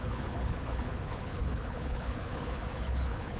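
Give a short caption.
Swarm of honeybees buzzing, a steady dense hum with a faint held tone.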